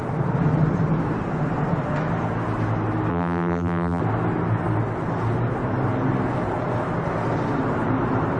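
Boeing 767 jet airliner climbing after takeoff: a steady jet engine roar with a low hum running through it.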